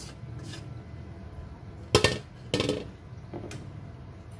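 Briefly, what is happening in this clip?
Spatula scraping fried chilies and tomatoes out of a metal wok into an earthenware dish, with scattered scrapes and clinks.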